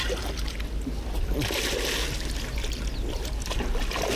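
A hooked largemouth bass splashing in shallow water at the shoreline as it is brought in and grabbed by hand, with water sloshing against the rocks; the splashing comes in uneven bursts, strongest about two seconds in.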